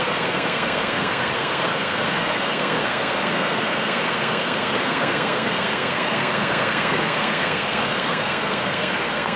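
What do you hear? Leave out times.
Steady rushing of a tall waterfall plunging down a rock face into its pool.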